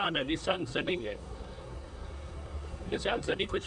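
A man talking over a Nissan engine idling with a steady low hum. He pauses for about two seconds in the middle, leaving only the engine.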